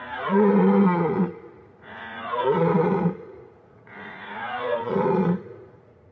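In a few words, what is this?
deer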